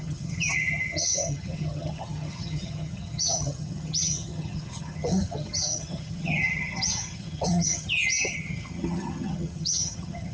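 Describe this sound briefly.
A bird calling over and over.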